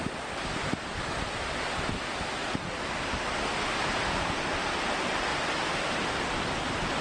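Water pouring down the sloping face of a concrete weir into a churning pool: a loud, steady rush of falling water.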